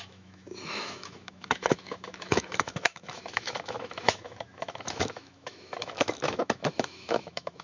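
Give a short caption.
Irregular clicks, knocks and rustling as hands work at the inside of a hatchback liftgate, handling its plastic trim and a loose plastic sheet.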